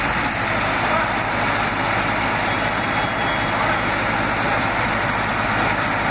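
L&T-Komatsu PC71 mini excavator's diesel engine running steadily under load while the machine works its tracks and hydraulics to unload itself off a flatbed truck.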